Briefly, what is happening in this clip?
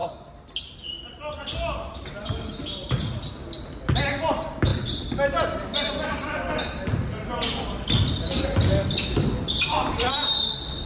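Basketball bouncing on a gym floor during play, with players' shouts and calls between the bounces.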